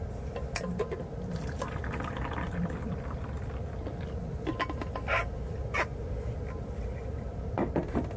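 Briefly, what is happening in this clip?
Hot drink poured from a steel thermos into a cup, with sharp clinks of the cup and thermos against the table, over a steady low background noise.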